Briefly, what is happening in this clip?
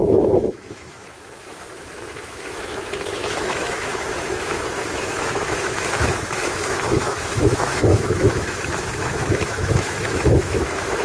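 Steady rushing noise of wind on the microphone.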